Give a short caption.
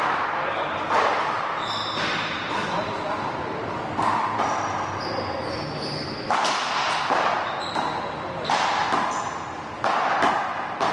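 A paddleball rally: sharp smacks of paddles striking a hard ball and of the ball hitting the wall and floor, about ten hits ringing in a large hall, with short high squeaks from sneakers on the court floor.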